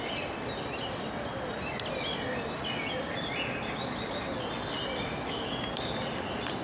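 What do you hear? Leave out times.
Many small birds chirping and singing over a steady background noise, with a few faint sharp clicks.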